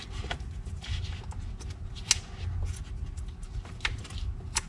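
Hands working among plastic hoses, connectors and wiring harness in a car engine bay: light rustling and scattered small clicks, a few of them sharper, over a low rumble.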